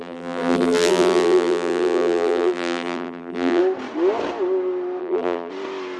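Porsche 908/3's 3.0-litre flat-eight race engine held at high revs for about two seconds, then dropping sharply about two and a half seconds in and giving several quick rising blips before settling to a lower, quieter note: the car lifting off and downshifting with throttle blips as it brakes.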